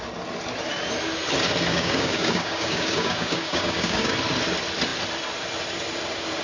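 Electric hand mixer running steadily, its beaters whisking eggs, sugar and milk into cake batter in a bowl.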